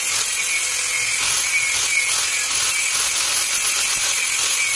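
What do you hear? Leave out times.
Handheld angle grinder grinding the metal of a motorcycle gear shift lever.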